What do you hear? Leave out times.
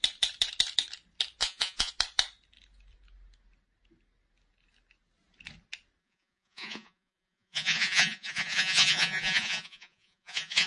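Small plastic princess dolls and their clip-on plastic dresses clicking and rustling as hands rummage through them in a bowl. The sound comes in bursts: quick runs of clicks, and longer spells of rustling.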